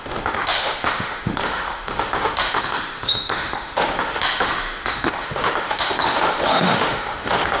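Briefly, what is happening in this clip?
Table tennis rally: a celluloid-type plastic ball clicking off the rubber of two rackets and bouncing on the table in a quick, steady back-and-forth of sharp ticks.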